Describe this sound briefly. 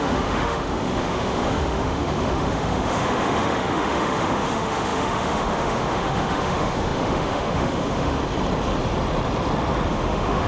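Keller Crono 110 scooter riding along at a steady speed: wind rushing over the onboard camera microphone, with the scooter's small engine running steadily underneath.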